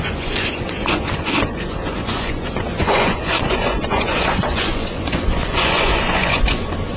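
A cat chewing and crunching on cooked chicken bones: irregular crunches and clicks, busiest about three and a half seconds in.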